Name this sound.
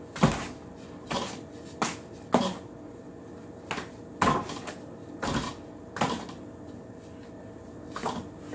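rattan ring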